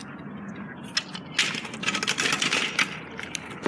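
Kick scooter clattering on a concrete driveway: a run of sharp, irregular clicks and knocks from the wheels and deck, thickest in the middle.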